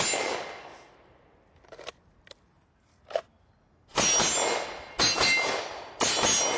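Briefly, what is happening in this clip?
CZ P-10 C semi-automatic pistol fired in quick strings of shots, each string ringing out and echoing off.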